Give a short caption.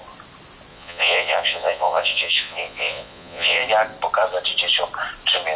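A person talking over a telephone line.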